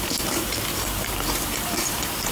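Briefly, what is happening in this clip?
Close-up mouth sounds of someone chewing a sauce-dipped fried potato wedge: an irregular run of small, sharp clicks and crisp crackles.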